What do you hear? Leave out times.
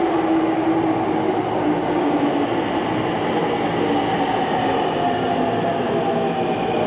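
JR East E231-500 series Yamanote Line electric train pulling into the platform and braking to a stop.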